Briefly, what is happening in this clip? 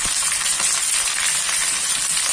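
Cashews, curry leaves, green chillies and grated ginger frying in hot oil in an aluminium kadai: a steady sizzle with small crackles.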